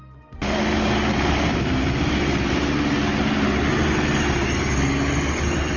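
Off-road 4x4's engine running steadily under load, cutting in suddenly about half a second in.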